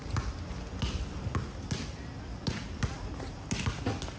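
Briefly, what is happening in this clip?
Basketballs bouncing on a hard outdoor court.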